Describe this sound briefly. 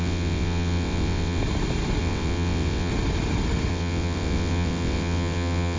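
Steady, loud roar of a Blue Angels F/A-18 Hornet's jet engines in flight, mixed with air rushing over the microphone.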